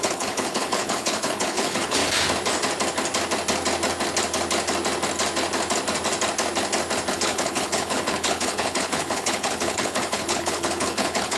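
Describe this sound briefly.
CNY E900 computerised embroidery machine stitching steadily, a fast even clatter of the needle going up and down as the hoop steps the fabric, running smoothly with no thread breaks after its repair.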